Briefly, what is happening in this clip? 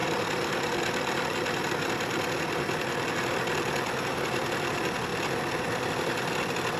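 Bridgeport vertical mill driving a 3/4-inch carbide end mill through aluminium in a climb-milling pass: a steady cutting noise with a faint hum from the spindle.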